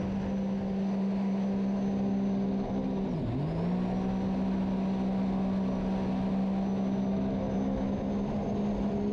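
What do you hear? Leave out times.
Sea-Doo racing jet ski engine running hard near full throttle.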